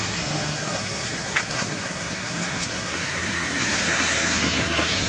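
Steady low engine-like hum under a constant outdoor noise, with a brief high chirp about one and a half seconds in.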